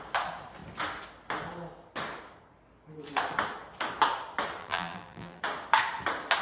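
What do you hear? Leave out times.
Table tennis rally in chopping play: the celluloid-type ball clicking in a quick, even run of hits off bats faced with Yasaka Rakza XX rubber and off the table.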